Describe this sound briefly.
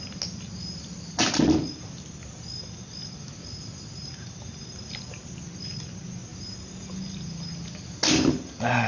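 Crickets chirping steadily over a low, even hum, with two loud sharp knocks.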